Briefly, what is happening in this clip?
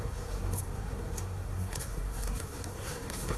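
A tabby cat play-fighting with a hand on a carpeted perch: soft scuffling and scratching, with many small sharp clicks scattered through, over a low rumble.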